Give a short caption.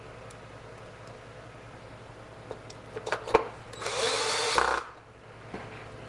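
A 12-volt cordless drill/driver driving screws back into a turntable's chassis.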